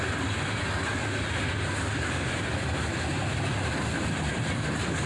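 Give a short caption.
CSX coal train's open-top hopper cars rolling past close by: a steady rumble with wheels clattering over the rail joints.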